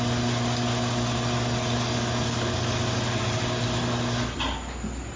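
A steady electric motor hum with a rushing, air-like noise, which cuts off abruptly near the end.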